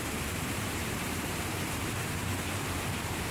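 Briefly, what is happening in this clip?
Heavy rain pouring down steadily: a dense, even hiss of a downpour.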